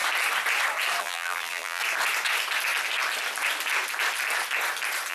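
Audience applauding: dense, steady clapping that slowly fades toward the end.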